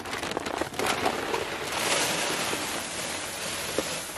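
Whole oats pouring from a feed bag into an empty plastic tote. Crackling rustle as the bag is tipped, then from about halfway through a steady rushing hiss like rain as the grain streams in.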